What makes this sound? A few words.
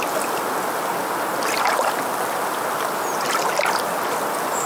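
sea birds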